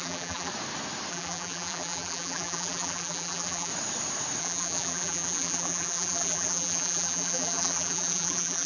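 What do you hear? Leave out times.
Steady high-pitched drone of a summer cicada chorus. The droning band sinks slowly in pitch.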